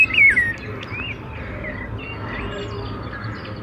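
A bird chirping: a few short, gliding calls in quick succession in the first second, then fainter chirps over a low background hiss.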